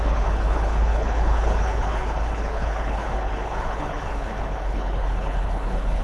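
Car engine and tyre noise heard from inside the cabin while driving uphill on a dirt track: a steady low rumble.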